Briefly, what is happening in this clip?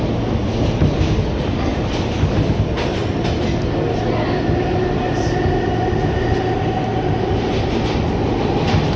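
Kawasaki R160B subway car with Alstom propulsion running along the track, heard from inside the car: a steady loud rumble of wheels on rail with frequent clicks from rail joints. A faint whine drifts slowly in pitch through it.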